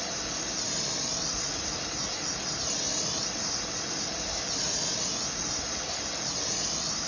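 Steady hiss of a gas torch flame heating a dent in an air-pressurised two-stroke expansion chamber to push the dent out.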